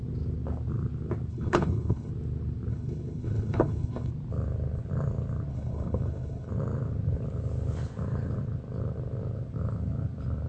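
A cat purring steadily, a quiet low rumble, with two sharp clicks, one about two seconds in and one about four seconds in.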